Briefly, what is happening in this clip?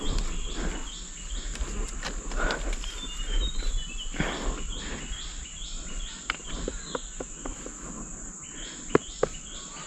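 Insects keep up a steady high-pitched drone, with short bird chirps here and there. Irregular close knocks and rustles run through it.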